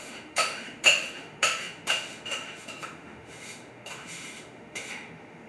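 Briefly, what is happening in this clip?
A metal utensil scraping and clinking against a stainless steel saucepan as thick cheese sauce is scraped out into a bowl, in irregular repeated knocks and scrapes.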